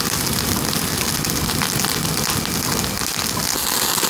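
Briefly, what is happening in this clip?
Dense crackling and sizzling of food cooking.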